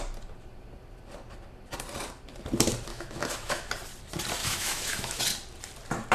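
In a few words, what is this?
bubble wrap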